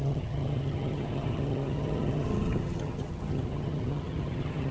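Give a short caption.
Inside a 2016 Vauxhall Corsa 1.4-litre manual: the turn indicator ticks steadily over low road and engine rumble as the car slows for a left turn.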